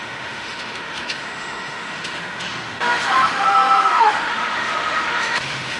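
Outdoor street ambience with a vehicle moving slowly over pavement. About two and a half seconds in, a louder sound of several steady high tones joins in, with a brief downward slide in pitch, and stops just before the end.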